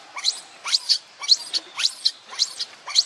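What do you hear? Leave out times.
Animal calls.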